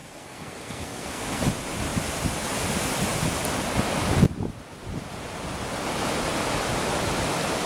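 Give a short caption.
Heavy storm surf breaking and washing over rocks, a continuous rushing roar of water with strong wind buffeting the microphone.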